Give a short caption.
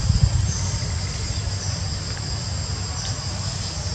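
Forest insects droning steadily in a high, even buzz.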